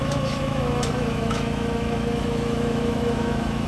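Small engine running steadily with a constant low hum, a few faint clicks over it in the first second or so.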